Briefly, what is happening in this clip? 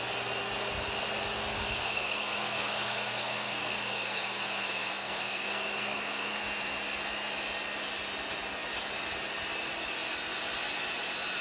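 Corded circular saw running steadily through a crosscut of the wooden 2x6 tabletop boards, the blade whining as it trims the uneven board ends flush to a pencil line.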